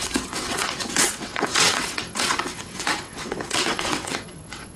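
Wrapping paper crinkling and tearing as a wrapped book is opened by hand: a run of sharp paper crackles, the loudest about one and a half seconds in, with a short lull near the end.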